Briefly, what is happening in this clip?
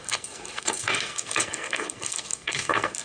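Sticker sheets in cellophane sleeves being handled and put away.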